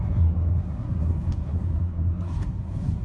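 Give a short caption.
Running noise inside a moving 485-series electric train car: a steady low rumble of the wheels on the track.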